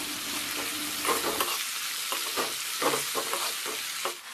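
Onions, tomatoes and dried red chillies sizzling in oil in a metal kadai, with a spoon stirring and scraping against the pan in short strokes from about a second in.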